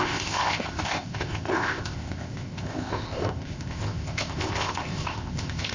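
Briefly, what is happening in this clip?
Plastic snack wrapper on a pack of chocolate sandwich cookies crinkling and crackling in irregular small clicks as it is worked open by hand.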